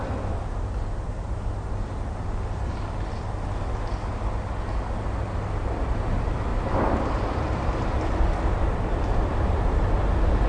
I wanted to find a way of sounding the architecture of Hart Street, and so I played the old iron railings with a stick. I like when the seagulls join in.